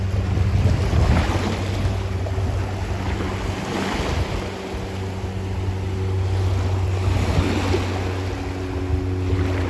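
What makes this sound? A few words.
waves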